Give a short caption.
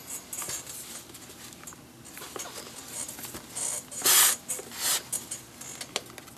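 Leather lace being drawn through the lacing holes of a Mizuno baseball glove during relacing: irregular swishes, rubs and scrapes of lace against leather.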